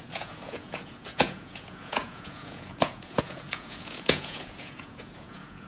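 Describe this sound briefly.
Irregular light clicks and taps as a cardboard box of instant rice is handled and tipped over a plastic storage container to fill it with rice.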